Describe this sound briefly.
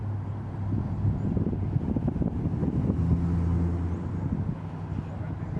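Roadside vehicle noise: a low, steady engine hum.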